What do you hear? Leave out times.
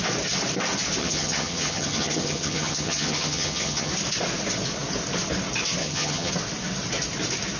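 Hail and rain striking window glass: a dense, irregular patter of sharp ticks.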